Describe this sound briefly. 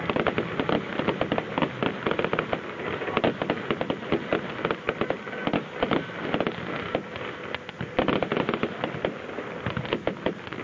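Aerial fireworks display with many shells bursting at once: a rapid, unbroken barrage of bangs and crackling.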